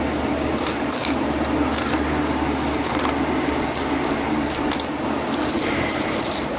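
Pennies clinking against one another as a hand pushes and sorts through a pile of them, in about a dozen short, irregular clicks.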